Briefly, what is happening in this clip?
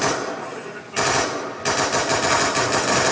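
Stun gun crackling in two rapid bursts of sharp electric snaps.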